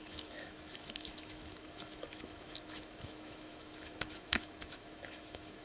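Soft Poopsie slime kneaded and squeezed between the fingers: faint wet, sticky clicks and squelches, with two sharper pops a little past the middle.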